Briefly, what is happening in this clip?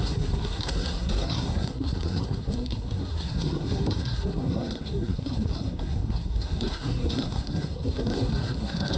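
Hand-cranked ice auger grinding through lake ice, a steady scraping crunch as the blades cut and throw up ice shavings, with wind rumbling on the microphone.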